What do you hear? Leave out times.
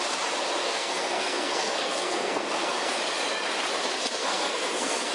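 Freight train passing close by.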